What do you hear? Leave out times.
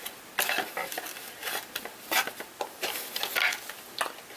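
Scattered clicks, knocks and rattles of a floppy drive being worked out of its mount inside a Macintosh IIci computer case.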